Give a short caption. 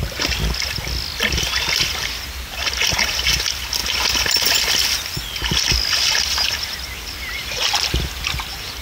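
Dog swimming in a pond: faint water sloshing and lapping as it paddles.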